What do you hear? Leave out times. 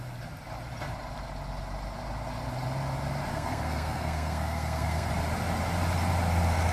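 Heavy loaded cargo truck's diesel engine pulling through deep mud ruts.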